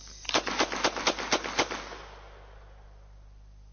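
Six rapid shots from a Rossi Circuit Judge .44 Magnum revolver-action rifle, fired about four a second, each report ringing briefly. The shots start about half a second in and are over in under two seconds.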